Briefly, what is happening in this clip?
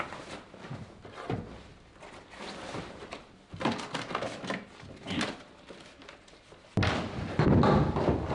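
Hurried rummaging through papers in a desk drawer: irregular rustling and clattering knocks.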